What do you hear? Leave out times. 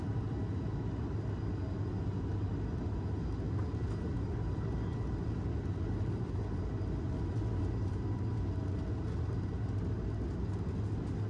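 Airbus A220-300 cabin during the takeoff roll.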